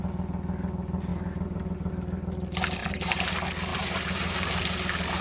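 Bucket of water poured over a boat's side into the canal, a splashing rush that starts about two and a half seconds in, over a steady low engine hum.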